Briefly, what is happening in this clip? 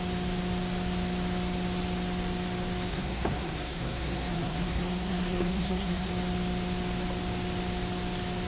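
Steady hiss with a low electrical hum in the background of the recording, and no audible speech.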